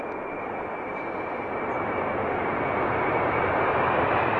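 Jet airliner engines running: a steady rushing noise with a thin high whine that slides slightly lower in pitch, growing louder over the few seconds.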